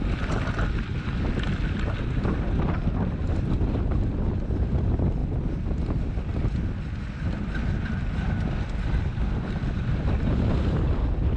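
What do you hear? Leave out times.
Wind buffeting the microphone: a steady, loud rumble.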